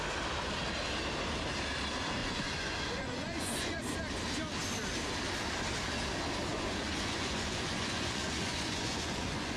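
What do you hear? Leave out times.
CSX manifest freight train's tank cars, covered hoppers and gondolas rolling past at track speed: a steady, loud rumble of steel wheels on rail.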